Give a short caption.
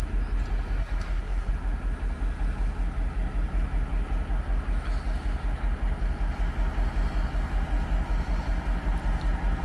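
Diesel locomotive engines idling with a steady, pulsing low rumble.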